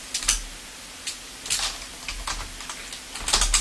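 Computer keyboard typing: a few scattered keystrokes, then a quick run of keys near the end.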